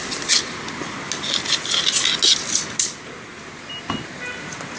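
Steel tape measure being handled against a pipe: a quick, irregular run of light metallic clicks and rattles for about three seconds, then they stop.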